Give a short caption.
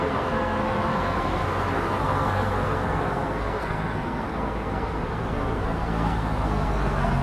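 Street ambience on a town square.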